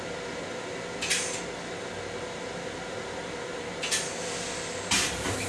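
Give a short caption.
Train toilet with a stainless-steel bowl going through its flush cycle: a series of short hissing water sprays and clicks.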